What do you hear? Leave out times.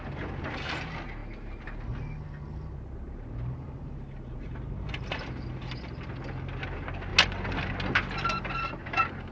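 Off-road 4x4 engine running at a low, steady crawl, heard from inside the cab, with scattered knocks and rattles over rough ground.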